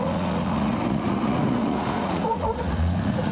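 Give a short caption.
Flat-fender Jeep's engine running under load as it crawls over an obstacle.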